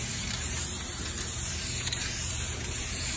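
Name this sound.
spray can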